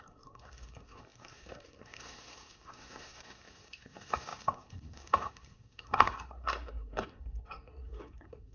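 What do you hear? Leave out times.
A piece of white chalk being bitten and chewed close to the microphone: a steady run of small crisp crunches.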